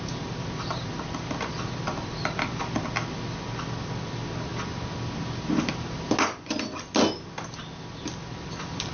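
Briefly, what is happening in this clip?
Scattered small, sharp clicks and taps of a jeweller's screwdriver and small metal parts against a Kodak Retina IIIc camera body while its front door is being taken off, in two bunches with a lull between, over a faint steady hum.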